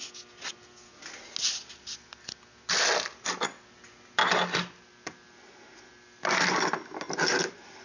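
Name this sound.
air blow gun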